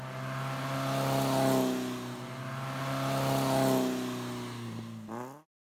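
Toyota MR2 Spyder's 1.8-litre four-cylinder engine running at a steady speed as the car drives past close by, loudest about one and a half seconds in and again about three and a half seconds in. Near the end the engine note rises briefly, then the sound cuts off suddenly.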